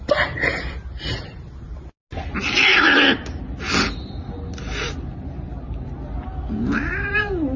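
A cat hissing sharply about two and a half seconds in, then a drawn-out, wavering meow near the end.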